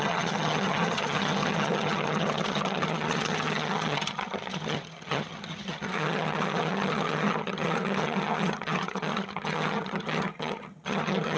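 Lava rock poured from a plastic bag into a plastic half-barrel, the stones rattling down against the plastic for about four seconds. After a short lull there is more rattling and scattered clicks as the rocks are spread by hand.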